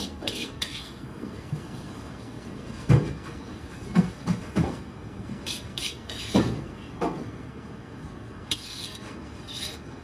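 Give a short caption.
Chinese ladle clinking and scraping as fried rice is scooped and heaped onto a ceramic plate: a run of sharp knocks.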